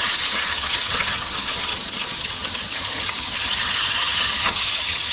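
Halibut fillets sizzling steadily in hot olive oil in a cast-iron skillet as a metal spatula flips one over, with one sharp click about four and a half seconds in.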